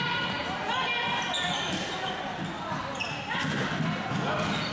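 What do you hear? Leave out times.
Voices calling out across an echoing sports hall during a floorball game, mixed with the sharp clacks of plastic sticks and ball and footfalls on the court floor.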